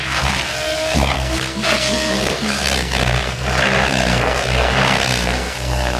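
Compass Cronos 700 RC helicopter flying 3D aerobatics: the rotor blades' whirring chop and the motor's whine are heard together, their pitch shifting up and down as the helicopter manoeuvres.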